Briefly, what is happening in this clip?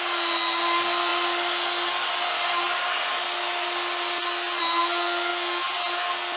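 Trim router with a surfacing bit running at a steady high speed, flattening a walnut slab as it is slid along a slab jig.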